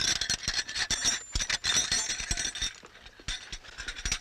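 Metal clinking and rattling in quick, irregular clicks.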